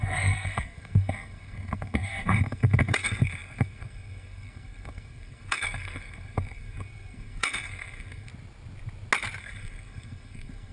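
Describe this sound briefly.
Gunshots on an open-air range.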